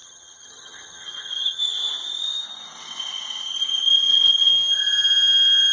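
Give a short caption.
Voortman V630-1250 CNC beam drill boring into a steel beam.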